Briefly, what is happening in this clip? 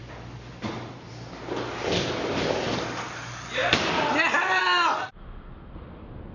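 Skateboard wheels rolling on wooden ramps, with knocks and clacks of the board hitting the ramp, under background voices.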